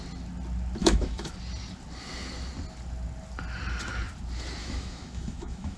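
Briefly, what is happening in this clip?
Pliers twisting a thin metal pin through a wooden planking strip into a model ship's frame.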